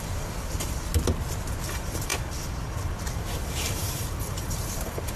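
Sharp metallic clicks as a tie-down strap's metal buckle is unfastened and the strap is pulled off a sheet-metal beehive roof: two quick clicks about a second in, another a second later, and a faint one near the end.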